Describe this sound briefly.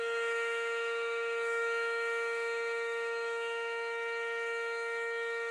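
ACA Banshee 115 single-tone civil defense siren sounding one loud, unbroken tone that holds a steady pitch, with a stack of strong overtones above it.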